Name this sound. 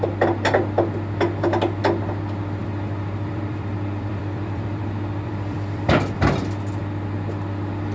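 band sawmill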